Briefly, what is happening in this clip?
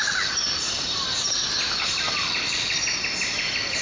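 Birds calling in dry scrub.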